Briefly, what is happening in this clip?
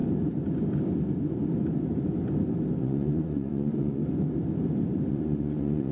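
Steady, loud rumble of an Airbus A320-214 airliner heard inside the cabin: its two CFM56-5B engines and the airflow around the fuselage.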